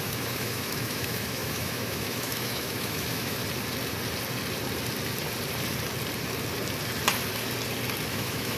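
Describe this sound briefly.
Chicken breast with sliced green bell pepper and onion sizzling steadily in sesame oil in a pan.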